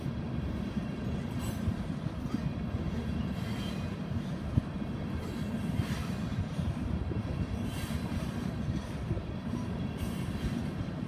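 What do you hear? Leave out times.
Loaded oil tank cars rolling slowly past: a steady low rumble of wheels on rail, with sharp knocks at irregular intervals as wheels cross rail joints.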